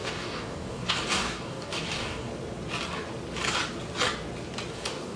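A metal spoon scraping seeds and stringy pulp out of a halved spaghetti squash, in a series of short, faint scrapes.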